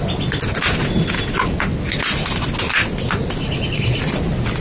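Kitchen knife slicing a green bell pepper on a wooden chopping board: irregular crisp cuts and taps of the blade on the board, most of them in the first three seconds.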